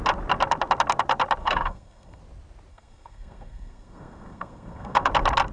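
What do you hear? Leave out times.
Wind buffeting a high-altitude balloon payload as it climbs and swings, with a low rumble throughout.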